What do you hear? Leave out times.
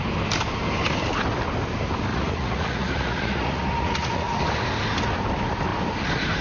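Go-kart engine running under load as heard from the driver's seat. Its pitch rises and falls as the kart accelerates and lifts through the corners.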